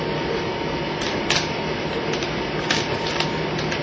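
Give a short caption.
Scattered light clicks and knocks of small items and plastic drawers being handled by a toddler, over a steady background hiss.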